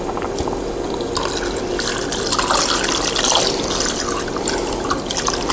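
Water poured from a pitcher into a slow cooker full of beef and crushed tomatoes: a faint, irregular splashing trickle, loudest in the middle.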